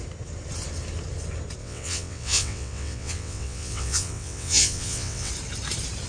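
Sickle slicing through Napier grass stems by hand, a short sharp swish-cut about every half second to second, over a faint low rumble. It cuts off abruptly near the end.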